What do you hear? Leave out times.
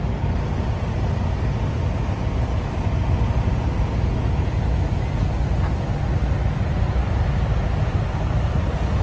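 Parked diesel semi-trucks idling in a steady low rumble.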